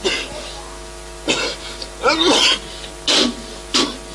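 A man coughing hard in repeated hacking fits, about six harsh coughs with strained voice sounds in them, acted as the cough of someone gravely ill with tuberculosis.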